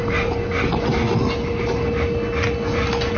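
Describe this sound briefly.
A man chewing a mouthful of cheesesteak, with breathing and many small, wet mouth clicks, over a steady faint tone.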